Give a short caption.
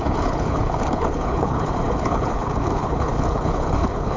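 Motorcycle engine running steadily under way, with wind rush on the rider's camera microphone.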